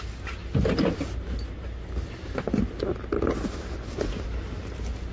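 Scattered rustling and light knocks of goods being shifted around inside a cardboard box, with packaging rubbing against the cardboard, the clearest about a second in and again around three seconds in.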